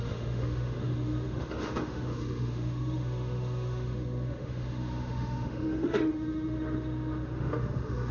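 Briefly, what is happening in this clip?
Kobelco excavator's diesel engine running steadily under load, with a higher hum that comes and goes as the boom and bucket move.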